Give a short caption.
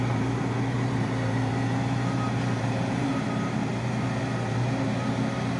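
Volvo EC210 crawler excavator's diesel engine running steadily under load as the machine works its boom and bucket, digging into a dirt hillside, with a few faint knocks.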